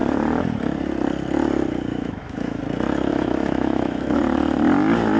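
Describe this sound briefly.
Dirt bike engine revving up and down hard on a rough bush trail.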